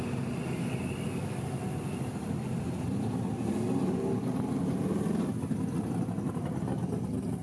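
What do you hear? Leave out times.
Slow cruise traffic of classic and modern cars, pickups and a touring motorcycle driving past, a steady mix of engine and exhaust sound that swells and fades as each vehicle goes by.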